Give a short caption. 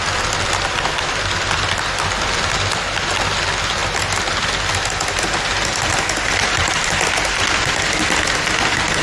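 HO-scale model trains rolling close by on Kato Unitrack: a steady rattle of small metal wheels with dense fine clicks over the rail joints.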